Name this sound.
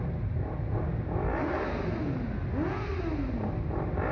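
motorcycle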